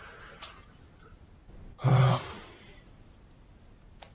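A person sighing audibly, once, about two seconds in, followed by a single click near the end.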